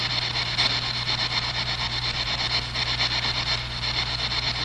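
Ghost-hunting spirit box sweeping through radio static: a steady hiss chopped into fast, even pulses, over a low steady hum.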